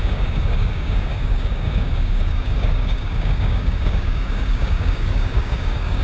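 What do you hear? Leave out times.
Motorcycle riding at speed in traffic: a steady rush of wind buffeting the camera microphone, strongest at the low end, with the bike's engine running underneath.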